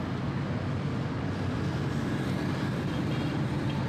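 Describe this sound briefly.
Steady road traffic of passing cars and motorcycles.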